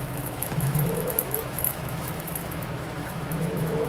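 Stuffing being pushed by hand into a crocheted yarn pumpkin: faint, crackly rustling of the fluffy filling and yarn under the fingers.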